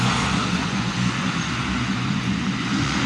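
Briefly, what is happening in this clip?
A propeller airplane's engine passing overhead.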